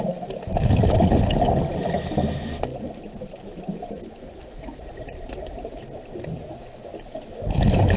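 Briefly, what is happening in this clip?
Scuba diver breathing through a regulator underwater.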